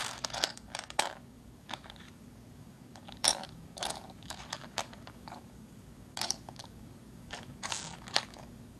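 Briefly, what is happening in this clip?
Seashells being handled, clicking and scraping against one another.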